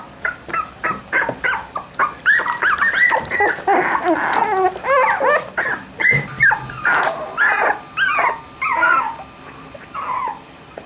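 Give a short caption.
Three-week-old Cavalier King Charles Spaniel puppies whimpering, many short high-pitched cries in quick succession with brief pauses.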